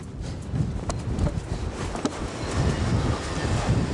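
Horse trotting over ground poles on a sand surface: a rhythmic low thudding and rumble of hoofbeats and movement. Two short, sharp clicks come about a second apart.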